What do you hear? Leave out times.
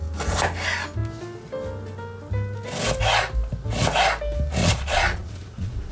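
Chef's knife slicing and chopping a raw onion on a bamboo cutting board.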